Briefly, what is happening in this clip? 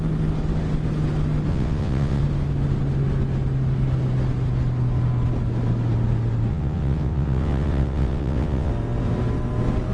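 Yamaha XSR900's inline-three engine running at a steady cruise, heard from on the bike with heavy wind rush over the microphone.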